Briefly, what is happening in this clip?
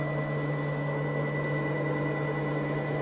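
ERS8080 CNC router's axis drive motors whining steadily as the gantry makes rapid travel moves.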